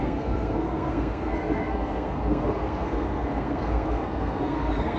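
Steady outdoor city noise with a strong low rumble, with a faint wavering whistle near the end.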